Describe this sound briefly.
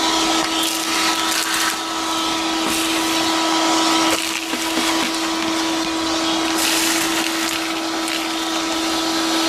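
Shop-Vac wet/dry vacuum switched on.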